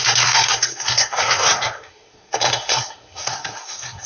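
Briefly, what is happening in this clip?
Gift wrap and packaging rustling and crinkling in irregular bursts with sharp crackles, as a wrapped package of stickers is handled and unwrapped.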